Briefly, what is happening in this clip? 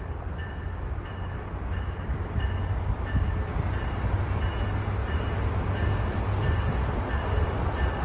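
Amtrak Acela Express electric trainset approaching and passing.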